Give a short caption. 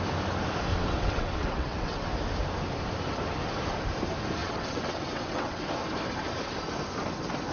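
Passing trains: a steady rumble and rattle of locomotives and coaches on the track.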